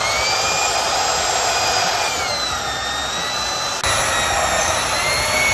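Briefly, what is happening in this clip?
Portable band saw running and cutting through a worn motorcycle rear tire. Its motor whine dips in pitch and recovers several times as the blade loads up in the rubber.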